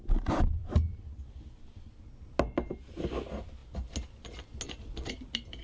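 Handling noise: a few loud knocks in the first second, then a string of small clicks and rubbing, as a plastic bottle of apple cider vinegar is handled at a washing machine's open detergent drawer.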